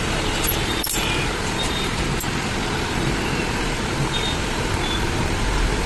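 Light metal clinks of small steel valve-train parts, the bucket tappets of a cylinder head, being handled: a sharp clink about half a second in and a smaller one about two seconds in, over a steady low background rumble.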